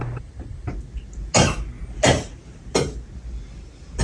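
A man coughing: three short coughs about two-thirds of a second apart.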